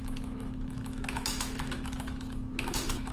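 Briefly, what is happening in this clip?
Typing on a computer keyboard: an irregular, continuous run of keystrokes, with a steady low hum underneath.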